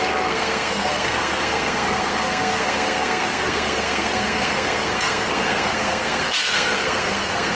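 Metal weight plates clanking as a barbell is loaded: a faint click about five seconds in, then one sharp ringing clank about a second later, over a steady background hum.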